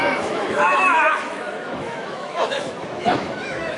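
Voices and crowd chatter in a hall, loudest in the first second and a half, then two sharp smacks from the wrestlers in the ring, about half a second apart.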